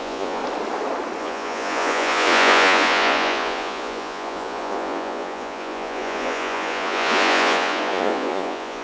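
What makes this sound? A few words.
ocean waves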